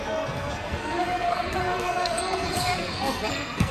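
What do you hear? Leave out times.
Basketball bouncing on a hardwood gym floor during play, with players' and onlookers' voices calling out throughout, echoing in the large hall.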